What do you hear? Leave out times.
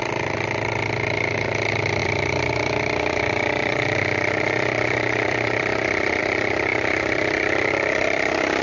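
Diesel engine sound of a miniature rice-field hand tractor modelled on a Dongfeng 24 hp diesel.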